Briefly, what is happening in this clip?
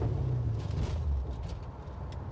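LSX V8 of a 1968 Camaro SS running through a 2.5-inch stainless steel exhaust, heard from the cabin while driving.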